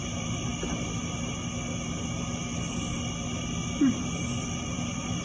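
Night insects trilling in a steady chorus of several high tones, with two short, higher-pitched buzzes partway through and a brief low chirp about four seconds in.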